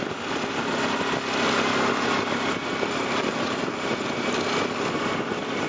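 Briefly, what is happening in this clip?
ATV engine running steadily while riding along a dirt trail, mixed with a steady hiss.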